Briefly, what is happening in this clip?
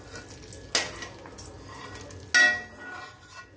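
Perforated steel ladle scraping and knocking against a small steel kadai while ghee-fried cashews are tipped out into the payasam. Four sharp metallic clanks.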